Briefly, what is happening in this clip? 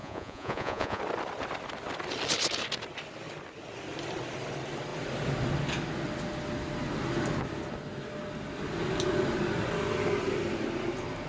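Strong wind and heavy sea rushing along a ship's side in rough weather, gusts above 30 knots.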